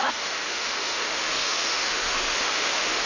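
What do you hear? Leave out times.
Steady rain.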